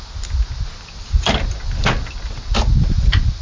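Metal knocks and clunks as a 150cc pit-bike engine is shifted by hand into a mini Jeep's frame. There are four sharp knocks in the second half, about half a second apart, over low thumps.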